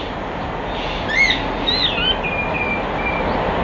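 A few faint, short bird chirps over a steady background hiss: one about a second in, a falling one about one and a half seconds in, then a few soft short notes.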